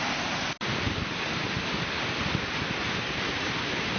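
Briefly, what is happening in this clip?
Steady rushing of a flash flood: muddy water laden with hail pouring down a canyon wash.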